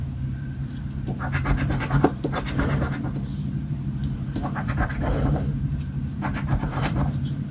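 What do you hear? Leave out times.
A coin scraping the scratch-off coating of a paper scratchcard, faint, in several short spells of quick back-and-forth strokes with pauses between.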